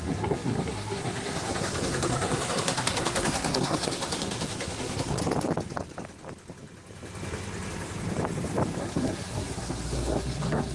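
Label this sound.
car engine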